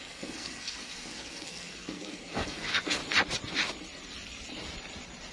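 Cassava pieces frying in hot oil in a wok, a steady sizzle. About two and a half seconds in comes a quick run of sharp scrapes and knocks, from the metal spatula working the pan.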